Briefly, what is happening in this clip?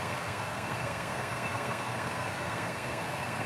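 Steady rushing hiss with a low hum under it and a faint, high, steady whine: kitchen noise while a lidded pot boils hard on the stove.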